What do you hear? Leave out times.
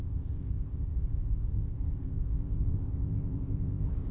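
Car being driven on the road.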